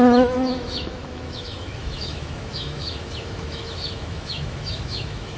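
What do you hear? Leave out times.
Light footsteps and rustling in grass.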